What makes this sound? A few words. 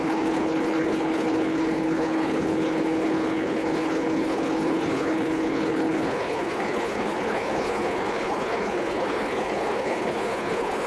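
ship horn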